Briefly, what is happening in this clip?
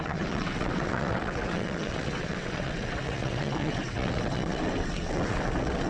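Steady rush of wind on the microphone mixed with tyre and trail noise from an e-mountain bike riding fast down a dirt and gravel track, with a few small knocks from bumps.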